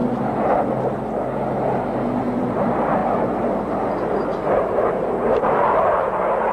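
Low, held notes of a film score shifting in pitch every second or so, over a steady rushing noise that swells and fades.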